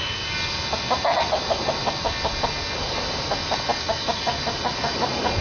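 Rooster clucking in two quick runs of short clucks, about five a second. The first run starts about half a second in and is loudest at its start; the second follows after a short pause.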